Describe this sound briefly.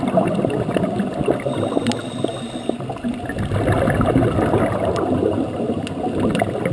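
Scuba diver breathing through a regulator underwater.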